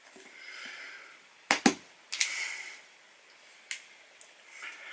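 Snap-on plastic lid being pressed onto a clear plastic deli cup: two sharp clicks close together about two seconds in, then a few lighter clicks, with soft handling noise in between.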